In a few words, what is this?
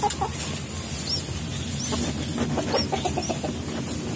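chicken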